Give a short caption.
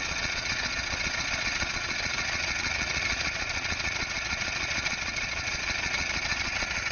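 Original Stanley steam car engine, a two-cylinder double-acting engine, running on compressed air.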